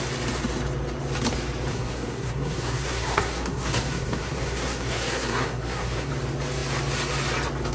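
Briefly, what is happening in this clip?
Wet sponge being squeezed and wrung in foamy cleanser paste in a plastic tub.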